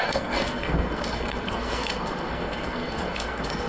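Crisp pani puri shells cracking as they are punctured and bitten, in scattered short crunches.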